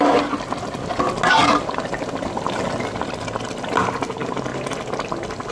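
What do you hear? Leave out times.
Metal spoon stirring a thick, simmering fumbwa stew in a pot over low cooking sizzle, with a few sharp clicks and scrapes of the spoon scattered through.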